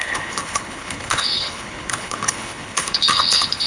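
Typing on a Lenovo ThinkPad X60s laptop keyboard: irregular key clicks as a formula is keyed in, with a few short high-pitched beeps among them.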